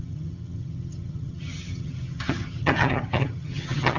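Hands handling a small plastic toy figure: a few faint clicks and rustles over a steady low hum.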